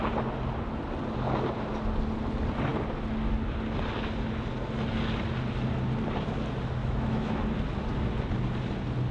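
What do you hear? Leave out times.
Wind buffeting the microphone over the wash of the sea.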